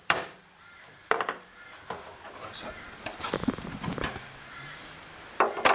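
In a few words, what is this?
hammer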